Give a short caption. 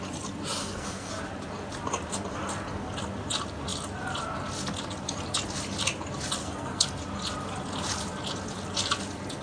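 Close-miked wet eating sounds: fingers squishing and mixing curry-soaked rice by hand, with chewing and sharp wet mouth smacks.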